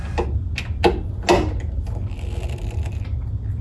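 Phillips screwdriver turning a screw out of a pinball machine's metal back box: a few light metal clicks and ticks, with one louder click about one and a half seconds in and fainter ticks after it.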